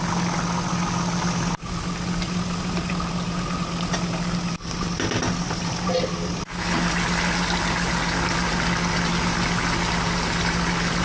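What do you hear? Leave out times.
Chicken curry simmering and sizzling in a kadai on a gas stove, over a steady low hum, with a few clinks of the steel lid and utensils.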